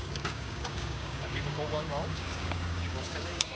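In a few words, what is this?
car engine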